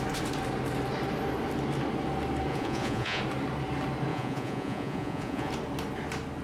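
Steady low room hum with scattered faint clicks and one sharp knock a little over three seconds in.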